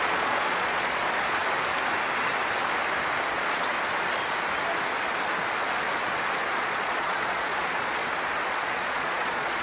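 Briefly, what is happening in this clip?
Large concert audience applauding steadily.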